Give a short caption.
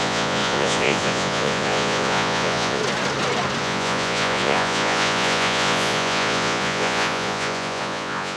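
Large cruise ship moving slowly into a canal lock: a steady low hum from her engines over the rush of churned water, with faint voices in the background.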